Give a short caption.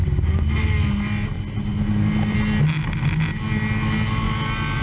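Spec Miata race car's inline four-cylinder engine running hard at racing speed.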